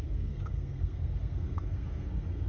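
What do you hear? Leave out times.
Low road-and-engine rumble inside a moving car's cabin, growing a little louder, with a few light ticks.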